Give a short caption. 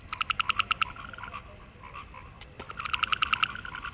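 Frogs calling.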